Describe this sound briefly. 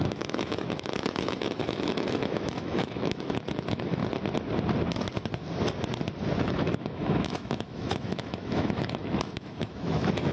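Fireworks display.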